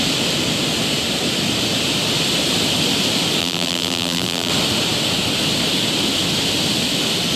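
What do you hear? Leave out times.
Ocean surf on a sandy beach.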